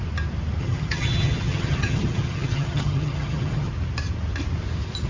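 Scattered light clinks of utensils against bowls and a pot during a hotpot meal, a few at a time, over a steady low rumble.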